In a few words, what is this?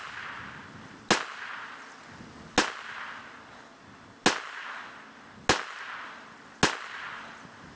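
pistol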